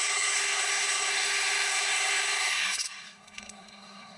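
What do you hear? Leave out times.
Metal lathe running with a steady whine while boring out a small metal burner cup to size.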